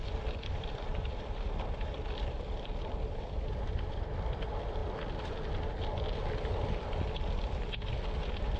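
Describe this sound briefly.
Tyres rolling steadily over a gravel road, a continuous crackling crunch, with wind rumbling on the microphone.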